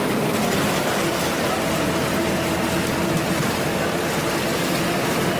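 Vaporetto water bus motoring along a canal: a steady engine hum with water washing along the hull.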